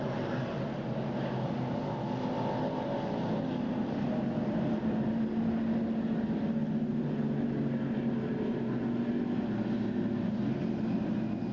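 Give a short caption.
Dirt modified race cars' V8 engines droning steadily as a pack circles the track, the pitch slowly rising and falling.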